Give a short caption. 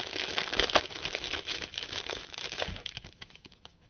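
Crinkling plastic wrapping and rustling cardboard packaging as a new electric fuel pump is unpacked from its box.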